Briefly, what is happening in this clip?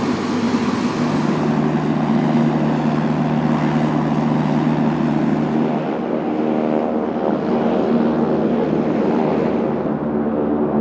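MQ-9 Reaper's turboprop engine running steadily.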